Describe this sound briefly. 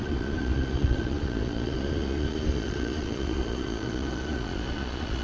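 Embraer E175 regional jet taxiing, its twin GE CF34 turbofans giving a steady whine at taxi power over a low rumble.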